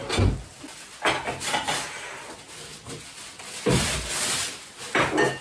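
Paper rustling and crinkling as drinking glasses are wrapped for packing, with light knocks of glassware and dishes being handled, in several separate bursts. The loudest bursts come about three and a half and five seconds in.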